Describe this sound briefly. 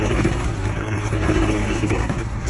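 Caterpillar tracked excavator's diesel engine running steadily while it digs, with frequent knocks, clanks and scraping from the bucket working soil and rubble.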